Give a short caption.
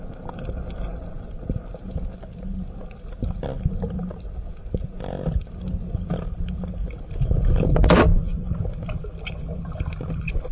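Underwater noise heard through a speargun-mounted camera's waterproof housing.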